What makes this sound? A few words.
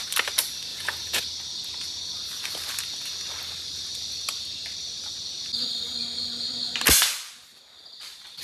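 gunshot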